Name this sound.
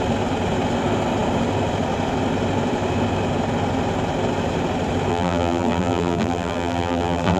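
diesel engine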